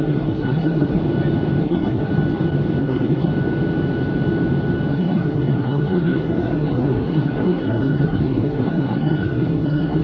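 Steady cabin noise of an airliner in flight: a dense, even drone of jet engines and airflow over the fuselage, with a faint steady high tone running above it.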